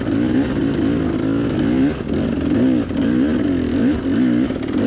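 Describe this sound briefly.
Enduro dirt bike engine working up a slippery muddy uphill trail.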